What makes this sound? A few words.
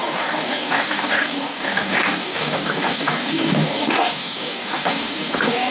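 hand tools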